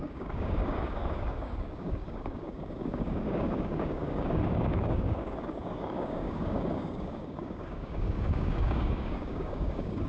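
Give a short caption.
Wind rushing over the microphone of a skier's camera.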